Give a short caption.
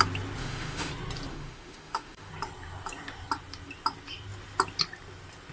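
Cooking oil heating in a large aluminium pot, giving off scattered small pops and ticks.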